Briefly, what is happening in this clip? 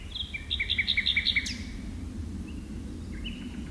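Nightingale singing.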